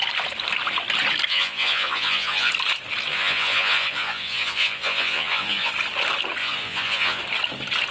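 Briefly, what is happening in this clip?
Water splashing and sloshing in an aluminium basin as cauliflower leaves are swished and rubbed by hand to wash them.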